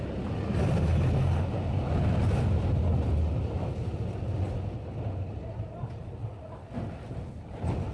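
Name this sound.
vehicle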